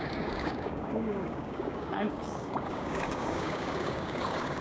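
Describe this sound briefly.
River water flowing past, a steady wash of current, with faint voices in the background.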